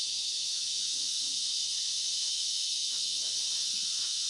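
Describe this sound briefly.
Dense tropical forest insect chorus: a steady, high-pitched shrilling hiss that does not let up.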